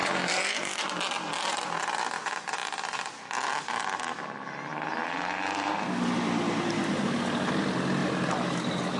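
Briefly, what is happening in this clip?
Drift cars sliding through a tight bend one after another, engines revved hard with the pitch rising and falling as the throttle is worked, over tyre squeal and skidding.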